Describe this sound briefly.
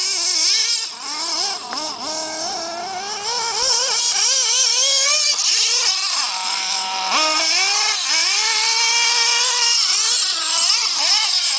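Xray XT8 nitro RC truggy's GRP .21 glow engine with a tuned pipe, revving up and down over and over as the throttle is worked while it drives, its pitch rising and falling constantly.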